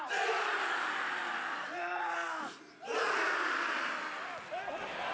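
New Zealand under-20 rugby team performing the haka: a leader's drawn-out chanted call answered by the whole team shouting together. This happens twice, with a short break about two and a half seconds in.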